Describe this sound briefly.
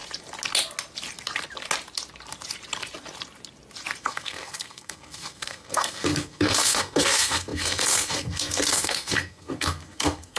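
Hands squeezing, pressing and stretching slime packed with green foam chunks, making a run of sharp crackly pops and clicks.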